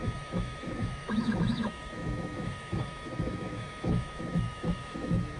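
Ultimaker 3 Extended 3D printer printing: its stepper motors whir with short rising-and-falling whines every couple of seconds as the print head moves, over a steady hum.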